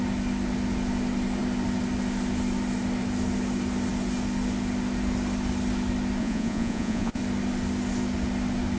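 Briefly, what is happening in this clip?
Hands massaging a bare back: faint, soft rubbing of palms and fingertips over skin, coming and going in irregular swishes. Under it runs a steady low hum, the loudest thing heard.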